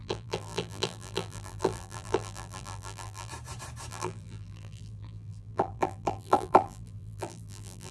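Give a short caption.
Knife and small digging tools scraping and picking at crumbly plaster dig-kit bars in quick, scratchy strokes.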